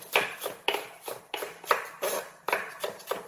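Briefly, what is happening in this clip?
Chef's knife dicing red bell pepper on a wooden cutting board with a rocking motion.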